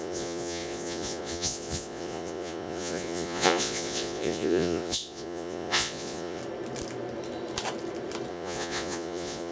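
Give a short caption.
Plastic shrink-wrap on a Blu-ray case crinkling and crackling as it is peeled and torn off, with many sharp clicks throughout.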